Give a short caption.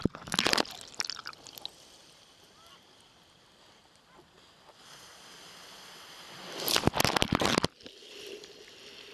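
Surf washing over a camera lying underwater among beach stones.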